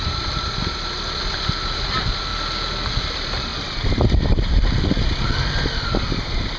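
Outboard motor running steadily while towing a boat on a taut rope. Wind buffets the microphone in low gusts, heaviest about three and a half to four and a half seconds in.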